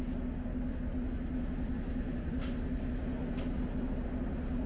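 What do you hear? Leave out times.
Interior sound of a St. Petersburg metro train car: a steady electric hum and rumble.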